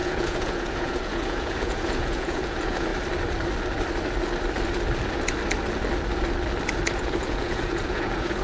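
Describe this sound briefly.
Mountain bike rolling over cobblestones: a steady rattle and tyre noise from the rough paving.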